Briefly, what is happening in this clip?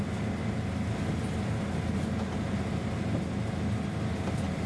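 Passenger train running steadily along the track: a continuous rumble with a steady low hum.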